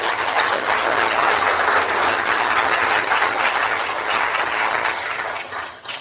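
Audience applauding: many hands clapping together, steady for several seconds, then dying away near the end.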